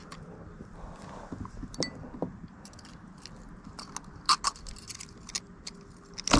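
Handling noises: scattered small clicks and clinks, with a louder burst of clattering near the end.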